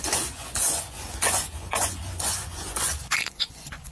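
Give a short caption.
Spice sprinkled onto raw steak in a run of short soft strokes.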